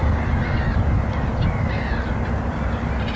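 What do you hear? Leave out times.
A flock of gulls calling.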